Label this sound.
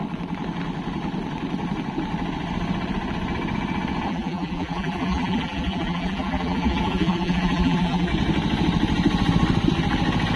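autorickshaw engine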